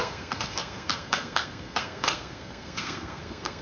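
Pages of a book being flipped through quickly, faint irregular flicks a few times a second.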